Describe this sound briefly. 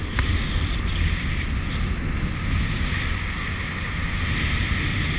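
Wind rushing over a camera microphone on a paraglider in flight, a steady low rumble with a hiss that swells and eases slightly.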